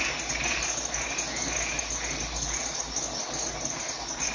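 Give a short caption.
Rural night chorus: crickets keep up a steady high trill throughout.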